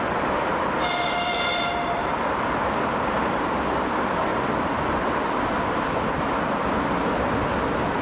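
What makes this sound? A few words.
electric locomotive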